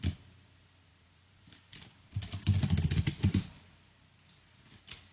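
Computer keyboard being typed on: a couple of keystrokes about a third of half a second in, a quick run of keys around the middle, then a few scattered taps near the end.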